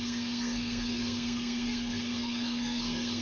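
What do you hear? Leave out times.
Hot air rework station blowing steadily on a circuit board: a constant airy hiss with a steady hum underneath, pre-heating solder joints before desoldering.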